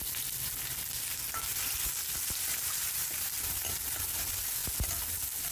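Chopped onions sizzling in hot oil in an iron kadai, stirred with a steel ladle that clicks and scrapes against the pan a few times.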